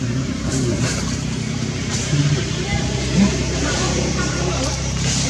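A steady low engine hum, like a vehicle idling, with indistinct human voices talking in the background.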